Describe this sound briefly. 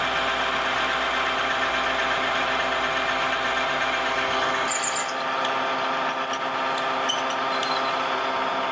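Vertical milling machine's spindle running steadily while a twist drill bores a tap-drill hole for a 5/8-11 thread through two clamped cast-iron bearing-block castings.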